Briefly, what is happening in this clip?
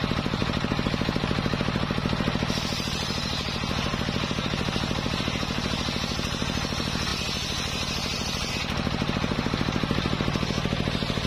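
Engine-driven homemade circular saw ripping jackfruit wood. The engine runs steadily with a fast, even beat, and the blade's cutting hiss swells and eases as the beam is fed through.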